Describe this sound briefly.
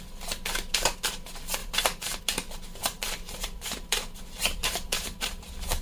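A deck of oracle cards being shuffled by hand, overhand, from one hand to the other.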